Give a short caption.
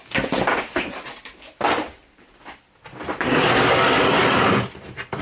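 Unboxing handling noises: paper and cardboard rustling.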